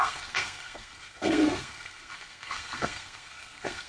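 Metal spatula scraping and tossing sliced vegetables in a coated frying pan, a stroke about once a second, the loudest at the very start, over a faint sizzle of frying.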